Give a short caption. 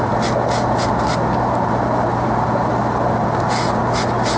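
Paintbrush stroking oil paint onto textured canvas in short scratchy strokes, two little runs of them, over a steady background hum and hiss.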